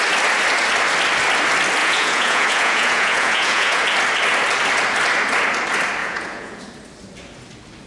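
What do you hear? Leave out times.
Concert audience applauding.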